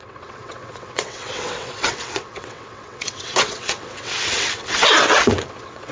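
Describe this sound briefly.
Utility knife slicing through packing tape along the seam of a styrofoam box, a series of rasping cuts and scrapes with small ticks between them.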